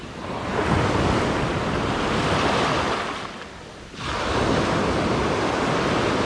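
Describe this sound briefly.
Small surf breaking and washing up a sand beach, swelling loud and falling away in three long surges, with some wind on the microphone.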